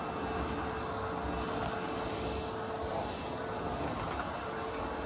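ProTeam Super CoachVac backpack vacuum running steadily, with a constant motor whine, as its floor tool is pushed back and forth over carpet.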